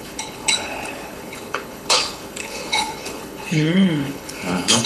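Eating utensils (chopsticks, spoon and ladle) clinking against ceramic bowls and a stainless steel hot pot: a string of short, ringing clinks, the loudest about two seconds in. A short hummed "mm" comes about four seconds in.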